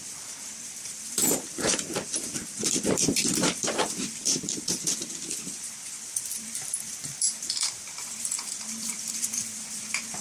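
Gloved hands handling and fitting the metal intake pipe on the engine: a sharp click about one and a half seconds in, then a run of clattering and rustling, and scattered light clicks later.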